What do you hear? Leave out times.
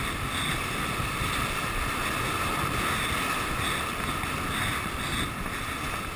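Steady outdoor noise of wind and rushing water, with a few faint knocks or clicks.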